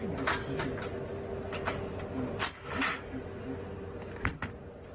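Sharp clicks and clunks as a glass Coca-Cola bottle is worked loose and pulled from the vertical bottle rack of an old-style Coca-Cola bottle vending machine, over a steady hum. About seven knocks, the last a single sharp clack near the end.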